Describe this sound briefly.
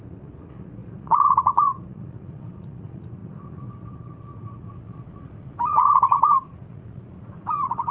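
Zebra dove (perkutut) cooing.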